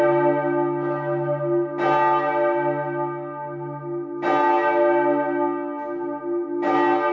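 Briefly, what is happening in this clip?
A swinging bronze church bell of Bremen Cathedral ringing in full swing.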